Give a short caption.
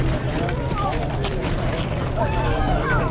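Several indistinct voices of softball players and spectators calling out across an open field, overlapping, with no clear words.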